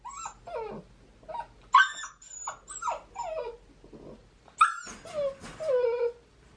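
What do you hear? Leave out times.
Chocolate labradoodle puppy whining and yelping: a string of short, high cries that slide down in pitch.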